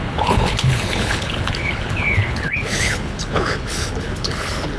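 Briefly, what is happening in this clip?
Water poured from a gourd container trickling and splashing onto raw pork on a wooden chopping block, over the crackle of a wood fire's sharp clicks.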